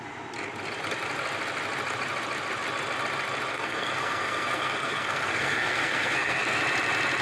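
Butterfly JHQ3010 electric home sewing machine starting up about half a second in and stitching through cotton fabric: the motor runs steadily with the needle mechanism clattering. It grows louder and a whine comes in near the end.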